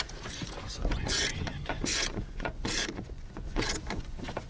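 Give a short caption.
Metal ring lugs and heavy battery cables clinking and rattling as they are handled and stacked onto a battery terminal post.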